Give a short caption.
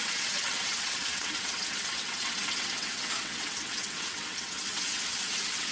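Marinated anchovies shallow-frying in hot oil in an iron tawa: a steady sizzle with small scattered pops.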